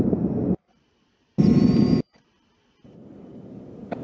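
Space shuttle launch rumble in ascent footage: a loud, low, noisy roar that cuts off abruptly under a second in, returns for about half a second in the middle, then comes back quieter near the end.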